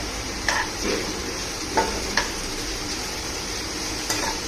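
Sliced onions sizzling as they fry in mustard oil in a nonstick kadai, stirred with a metal spoon that knocks and scrapes against the pan a few times.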